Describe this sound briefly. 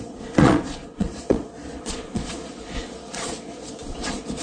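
Hands kneading dough in a glass bowl: irregular soft thumps and knocks as the dough is pushed and pressed against the bowl.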